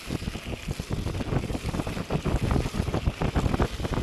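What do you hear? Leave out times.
Wind buffeting the microphone of a moving e-bike.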